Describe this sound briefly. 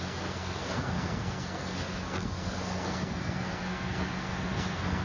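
Steady low machinery hum from moored motor yachts, holding one even pitch throughout, over a constant rushing noise.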